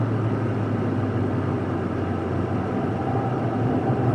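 Ford Fiesta ST MK7's turbocharged 1.6-litre four-cylinder engine running at a steady pitch, heard from inside the cabin while the car drives on.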